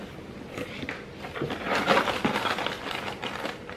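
Rustling and crinkling of a cardboard snack box and the wrapped snacks inside as it is handled and dug through, densest from about one and a half to three and a half seconds in.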